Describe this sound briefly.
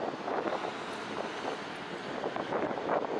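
Lorries driving off a car ferry onto the quay, their diesel engines and tyres running in a steady traffic noise.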